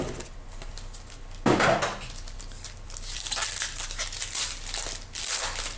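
A Topps Tier One trading-card box is ripped open sharply about two seconds in. Then the foil pack inside is crinkled and torn open in a run of crackling rustles.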